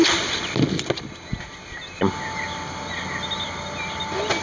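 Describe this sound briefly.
Pitched baseballs hitting their target.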